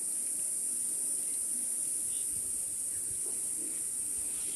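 Steady high-pitched hiss, with a few faint soft knocks and murmurs beneath it.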